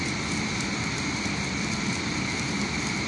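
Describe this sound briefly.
Arc welding on a steel overhead crane rail: the arc crackles and sputters steadily.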